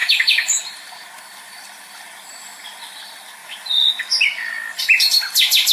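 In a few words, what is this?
bird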